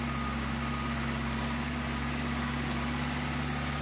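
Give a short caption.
John Deere 450 crawler's engine idling steadily.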